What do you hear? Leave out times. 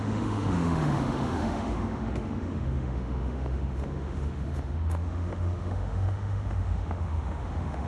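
Road traffic: a steady low rumble of vehicle engines and tyres, with a continuous hum underneath.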